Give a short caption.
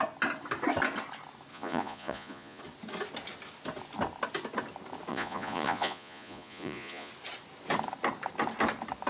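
Irregular metal clanks, knocks and scrapes as a BMW E36 M3's transmission is wrestled by hand against the engine from underneath, the bellhousing refusing to seat because the new clutch is a tight fit.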